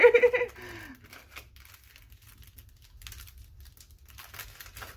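A short laugh, then faint, scattered rustling and crinkling of paper as hands press and shift sheets of paper on a cutting mat.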